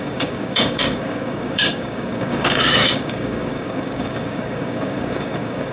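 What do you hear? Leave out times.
A metal utensil clinking against a metal pan and a plate as food is served from the pan.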